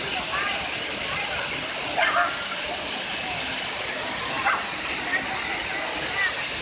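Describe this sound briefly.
Bushkill Falls: a waterfall plunging into its pool, a steady, loud rushing of falling water.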